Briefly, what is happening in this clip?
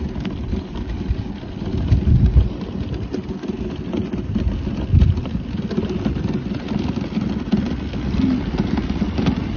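Outdoor street noise.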